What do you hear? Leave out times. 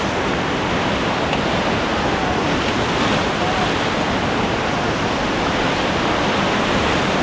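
Whitewater of a big river rapid rushing around a raft, with waves splashing and breaking against the boat.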